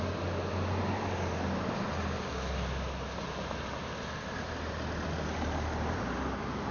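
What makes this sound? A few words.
truck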